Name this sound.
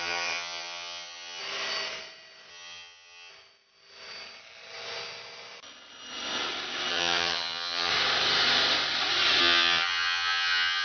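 table saw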